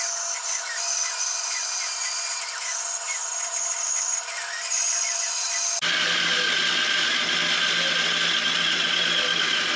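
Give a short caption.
Bandsaw running and cutting a curve through a thick block of wood.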